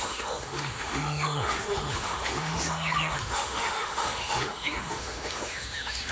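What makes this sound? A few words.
chicken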